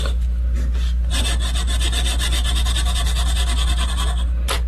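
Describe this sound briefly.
Thick sidewalk chalk scrubbed back and forth on paper in rapid strokes, colouring in a shape.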